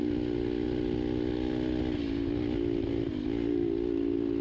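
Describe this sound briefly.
Pit bike's single-cylinder engine running hard at a fairly steady pitch while the bike is ridden, with several brief dips in engine speed along the way.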